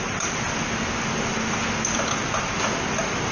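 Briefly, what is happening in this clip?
Scattered light metallic clicks and taps of hand tools on a carburetor.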